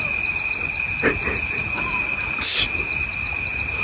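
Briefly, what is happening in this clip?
Crickets trilling in one steady, unbroken high chorus.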